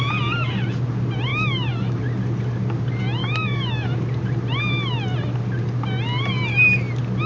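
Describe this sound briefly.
Newborn Scottish terrier puppies squeaking as they nurse.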